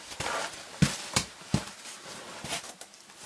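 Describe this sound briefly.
Scuffing and scraping of clothing and gear on sandstone as a caver slides down a narrow cave passage.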